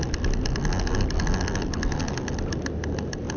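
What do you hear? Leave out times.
A small multiplier fishing reel being wound in steadily, its gears ticking rapidly and evenly as a hooked fish is brought to the boat, over a steady low rumble.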